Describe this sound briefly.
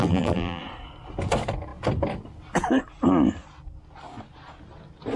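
Irregular knocks, thuds and rustling from a fishing net being hauled and handled.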